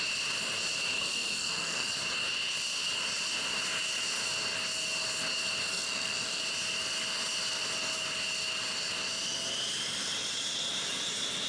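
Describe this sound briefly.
F-16 fighter jet engine idling with a steady high whine over a rushing roar.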